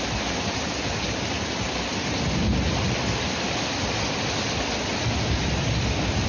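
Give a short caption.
Heavy rain falling steadily, heard from under a corrugated metal porch awning.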